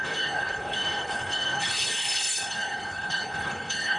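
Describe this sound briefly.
Freight train of covered hoppers behind a diesel locomotive rolling slowly past.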